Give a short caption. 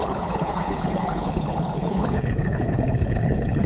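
Water bubbling and gurgling around an underwater camera.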